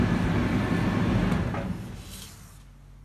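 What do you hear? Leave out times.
Hoover Dynamic Next tumble dryer's control panel beeping as buttons are pressed for service mode: one longer beep.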